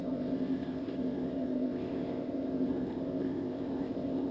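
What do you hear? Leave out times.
Dirt bike engines running and revving, the pitch climbing and dropping again and again as the throttle is worked through the gears.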